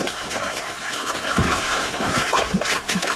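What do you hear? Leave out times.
Water trickling and splashing steadily.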